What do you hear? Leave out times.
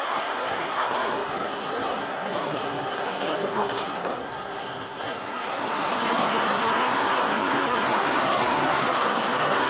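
Kintetsu limited-express electric train running into a station.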